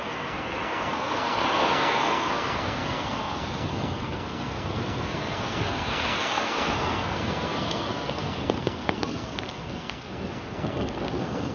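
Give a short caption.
Vehicles passing on a wet street.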